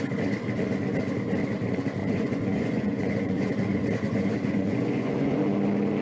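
A loud engine running steadily.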